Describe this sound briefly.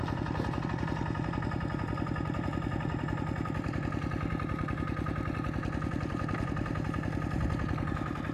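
Kubota RT120 walking tractor's single-cylinder diesel engine running steadily under load as it pulls its cage wheels through a muddy rice paddy.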